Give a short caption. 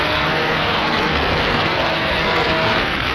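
Loud steady wind and propeller rush picked up by a camera riding on a radio-controlled flying wing in flight.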